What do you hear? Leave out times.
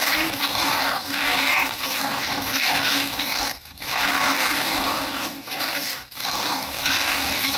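Cow being milked by hand: streams of milk squirting in a quick, even rhythm into a plastic bucket that already holds milk.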